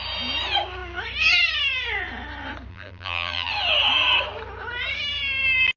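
Domestic cat yowling angrily in several long, drawn-out calls whose pitch slides up and down, aimed at a talking-hamster plush toy. The sound cuts off suddenly near the end.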